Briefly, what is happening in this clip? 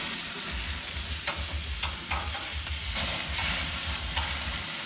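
Chuck roast steaks sizzling on the grates of a hot Kenmore gas grill, with scattered clicks of metal tongs as the steaks are turned.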